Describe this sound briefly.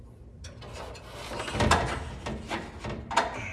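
Handling noise as wiring and vacuum hoses are pushed and pulled behind a car's bare metal dash: irregular rubbing and scraping with scattered light knocks.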